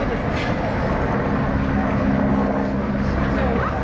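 Loud, steady rushing street noise with voices in the background. For about two seconds in the middle, a vehicle engine hums at a steady low pitch.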